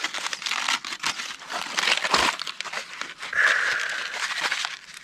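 Crinkling and rustling of something being handled close by, running on for about five seconds and then stopping.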